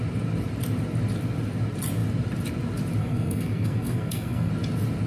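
Eating sounds from people eating with their fingers: chewing and wet mouth smacks, with a few short, sharp clicks over a steady low hum.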